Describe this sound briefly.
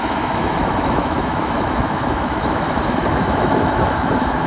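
A heavy diesel truck engine idling steadily, with wind buffeting the microphone.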